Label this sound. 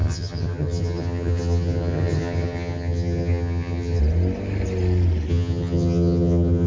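outboard motor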